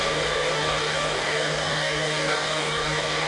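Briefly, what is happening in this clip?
CNC router running a 3D engraving job: the spindle motor runs at a constant speed with a strong low hum and a few thin steady whining tones.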